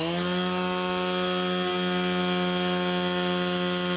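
Cordless angle grinder spinning an 18-inch model-airplane propeller. It winds up quickly to a loud, steady hum, then winds down in pitch near the end. The large propeller is a heavy load that, by the builder's account, draws too much current.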